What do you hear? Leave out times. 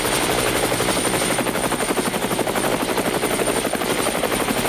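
Helicopter flying steadily: a fast rhythmic rotor chop over a deep drone, with a thin steady high whine above it, easing a little in loudness now and then.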